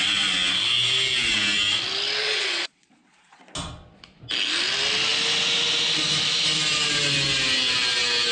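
A power tool cutting a strip of sheet metal, running steadily with a high whine. It stops briefly about two and a half seconds in, then spins back up and carries on cutting.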